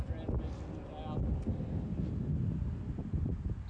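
Wind buffeting the microphone: a loud, uneven low rumble, with a few brief scraps of speech.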